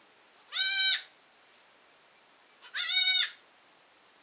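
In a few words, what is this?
goat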